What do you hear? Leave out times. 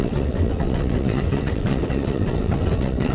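Amtrak passenger train passing close by.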